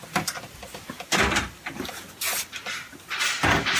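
Scattered knocks and bumps of hands and fittings being worked under a kitchen sink, with two heavier thuds, one about a third of the way in and one near the end.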